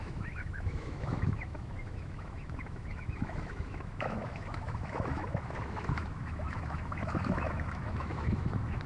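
Month-old Embden goslings and Welsh Harlequin ducklings paddling and splashing in pond water, with a scatter of short, high peeping calls from the flock.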